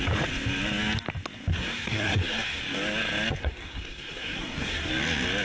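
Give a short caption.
Dirt bike engine being ridden hard over rough trail, revving up and down over and over as the throttle is worked, with frequent knocks and clatter.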